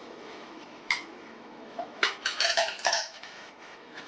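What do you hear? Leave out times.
Light metallic clicks and clinks of small steel tooling being handled: a steel ER20 collet slid over a dial indicator's shank.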